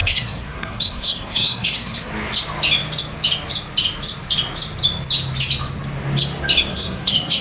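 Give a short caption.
Cendet (long-tailed shrike) singing a loud, fast, unbroken chatter of rapid chirps.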